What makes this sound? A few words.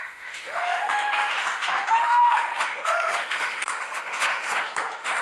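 applause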